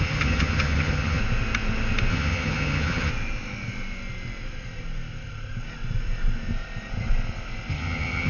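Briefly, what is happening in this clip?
2008 Kawasaki Ninja 250R's parallel-twin engine running under way.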